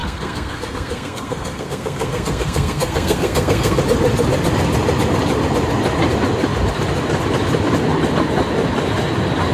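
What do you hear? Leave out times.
A miniature 381 mm-gauge park railway train, hauled by a Krauss Liliput steam locomotive, passing close by.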